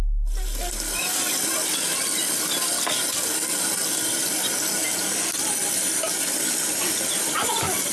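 Tap water running steadily into a stainless steel sink and over raw chicken, with a few sharp snips of kitchen shears cutting the chicken.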